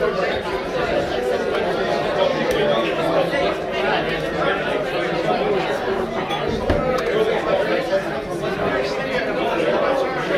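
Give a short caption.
Indistinct chatter of many voices in a busy pub, a steady babble with no one voice standing out.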